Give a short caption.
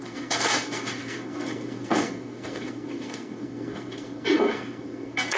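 Cutlery and dishes clinking and clattering as a fork is fetched.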